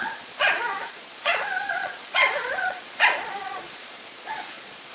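Three-week-old standard schnauzer puppies whining: a string of short, high cries about one a second, each dropping and wavering in pitch, with a last faint cry about four and a half seconds in.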